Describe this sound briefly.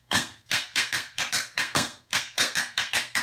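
Metal taps on tap shoes striking a hard tile floor in a fast, rhythmic tap-dance routine.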